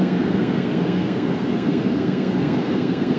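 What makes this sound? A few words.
car wash blower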